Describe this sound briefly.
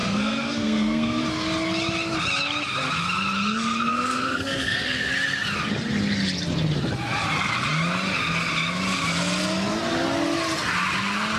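A 600-hp drift car's engine revving hard, its pitch rising and falling again and again through each slide, with tyres squealing and scrubbing under it. It starts abruptly a moment in.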